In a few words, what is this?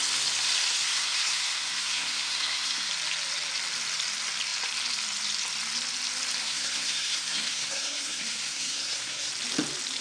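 frying food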